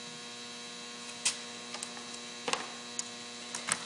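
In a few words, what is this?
cordless drill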